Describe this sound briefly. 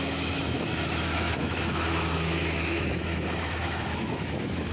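Heavy Tata Signa diesel trucks passing on a highway: a steady engine drone with tyre and road noise that swells slightly as a truck goes by close.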